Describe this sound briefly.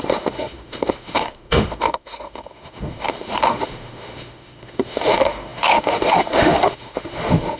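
Handling noise: fabric and fingers rubbing and knocking against a phone's microphone in irregular scrapes and thumps.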